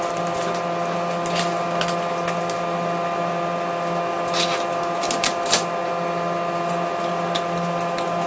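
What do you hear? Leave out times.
Light clicks and taps of hands handling laptop parts, the metal chassis frame and ribbon-cable connectors, scattered throughout.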